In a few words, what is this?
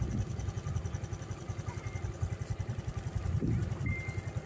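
dog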